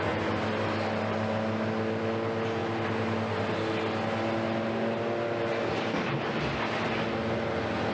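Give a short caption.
Diesel engines of heavy demolition excavators running steadily.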